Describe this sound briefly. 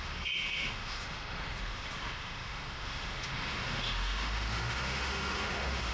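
Isuzu NQR minibus's diesel engine and road noise heard from inside the cabin while it drives in traffic.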